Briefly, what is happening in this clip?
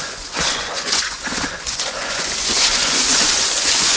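Mountain bike riding through woodland undergrowth: tyres rolling over leaf litter and twigs and brush scraping along the bike, with many scattered sharp clicks and knocks.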